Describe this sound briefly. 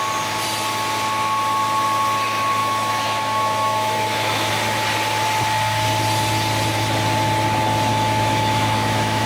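CNC router running: a steady machine hum with a constant high-pitched whine.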